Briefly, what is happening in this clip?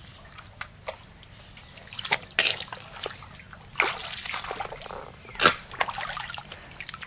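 Shallow muddy water sloshing and splashing as hands grope through it for shrimp, in scattered irregular splashes and drips.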